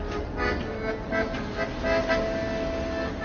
accordeon player in pedestrian underway, st. gallen
a young accordeon player, partly in duet with building site. recorded sep 18th, 2008.
Saint Gallen, Switzerland